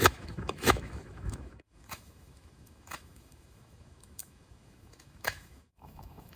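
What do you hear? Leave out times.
Knife whittling a wooden spoon blank.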